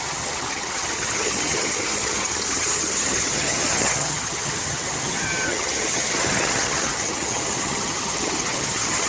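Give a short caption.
Small Black Sea waves washing through the shallows.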